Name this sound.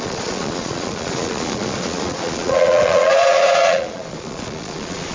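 steam whistle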